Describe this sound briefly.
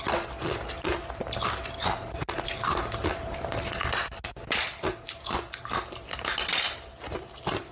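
Hard ice being bitten and chewed.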